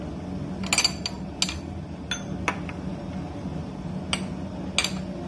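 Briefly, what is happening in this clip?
White ceramic spoon clinking against ceramic bowls and a plate: a dozen or so sharp clinks at uneven intervals, some in quick pairs, over a steady low hum.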